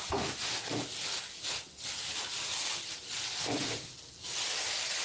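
Spatula spreading and smearing custard cream over cookies in a glass baking dish: a few soft, irregular scraping strokes.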